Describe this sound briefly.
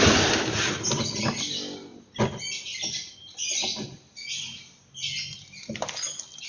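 Irregular clattering, knocking and scraping as a CRT television's chassis circuit board and cabinet parts are handled and pulled apart by hand.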